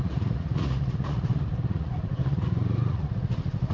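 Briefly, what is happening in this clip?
Yamaha YZF-R25's 249 cc parallel-twin engine running at low, steady revs, rising and falling slightly now and then.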